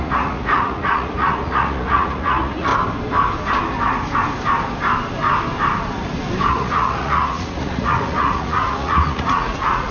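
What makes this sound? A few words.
dog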